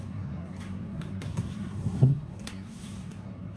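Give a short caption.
Paper napkins and sandwich wrapping rustling and rubbing as hands are wiped, along with chewing, in short hissy scrapes over a steady low hum.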